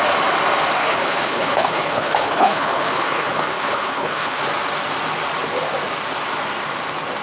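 Onion gravy sizzling and bubbling in a hot pan as the broth deglazes it, slowly getting quieter. A few sharp knocks of a spoon against the pan come one and a half to two and a half seconds in, while the brown bits are scraped up.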